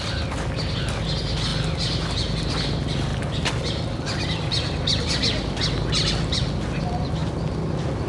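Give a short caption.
Small birds chirping.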